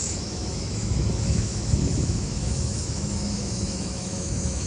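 Insects chirring in a steady high-pitched drone, over a constant low rumble.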